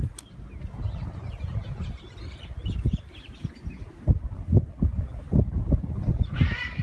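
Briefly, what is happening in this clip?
A blue-and-gold macaw's wings flapping as it comes in to land, over a low wind rumble on the microphone.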